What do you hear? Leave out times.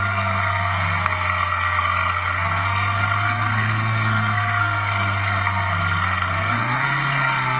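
Single-seater race car's engine idling steadily on the starting grid.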